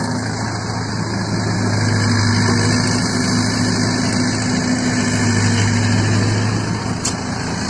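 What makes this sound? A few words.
excavator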